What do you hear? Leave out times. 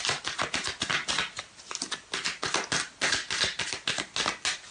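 A deck of tarot cards being overhand-shuffled by hand: rapid runs of light card-on-card slaps and flicks, coming in bursts with short pauses between them.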